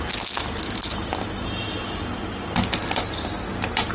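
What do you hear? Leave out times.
Hands handling candies and a hollow plastic toy ball on a tabletop: scattered sharp clicks and taps.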